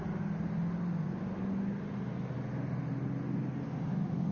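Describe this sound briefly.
Road traffic.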